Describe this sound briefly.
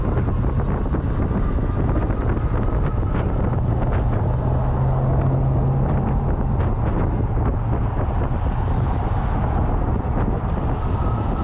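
Wind buffeting the microphone of a moving e-bike.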